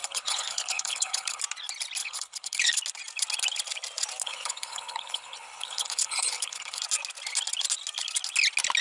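Kitchen knife cutting raw chicken breast on a wooden cutting board, the blade tapping and clicking on the board over and over. A couple of short high chirps come about two and a half seconds in and near the end.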